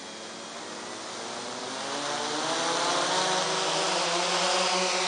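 Four-rotor quadcopter drone's propellers spinning up from a standstill: a motor whine that starts suddenly and climbs in pitch and loudness over about three seconds, then holds steady as the drone lifts off the floor.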